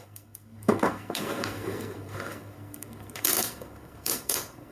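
Handling noise of small hard objects: a few sharp clicks and knocks. The loudest comes right at the start, with more about three and a half and four and a half seconds in.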